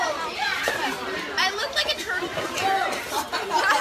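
Speech only: teenagers talking and chattering.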